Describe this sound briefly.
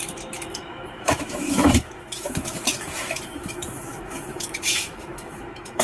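A cardboard box being cut open and unpacked: cardboard scraping and rustling, broken by sharp knocks and clinks.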